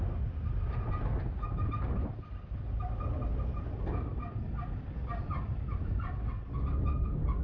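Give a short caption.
A truck driving over a rough, broken road, heard from its open cargo bed: a steady low rumble of engine and tyres, with the metal body and cargo rails rattling and knocking as it jolts.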